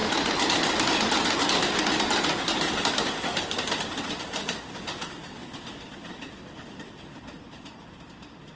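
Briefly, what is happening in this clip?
A 7-line subway train of Kawasaki R188 cars running along the station platform.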